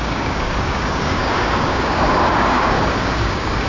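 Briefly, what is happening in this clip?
Steady rumble of road traffic.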